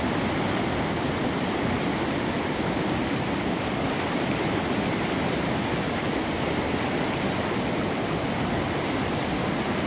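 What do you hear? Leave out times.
Mountain river in spate, swollen by snowmelt, rushing over rocks in whitewater rapids: a loud, steady rush of water.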